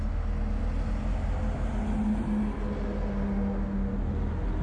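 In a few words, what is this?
motor grader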